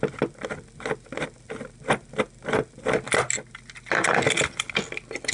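A screwdriver takes the small screws out of a Plarail toy train's plastic chassis while the parts are handled: a string of irregular light clicks and knocks, a short scraping rattle partway through, and one sharp click near the end.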